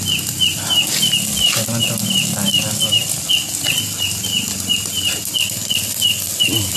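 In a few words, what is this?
insect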